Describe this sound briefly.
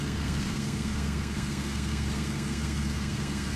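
Tour boat's engine running steadily at low, even revs.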